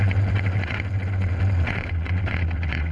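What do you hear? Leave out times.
Motorcycle engine running while riding, with wind buffeting the microphone. The engine's steady hum dips and rises in pitch a few times.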